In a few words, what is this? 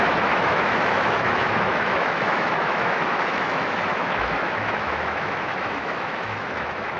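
audience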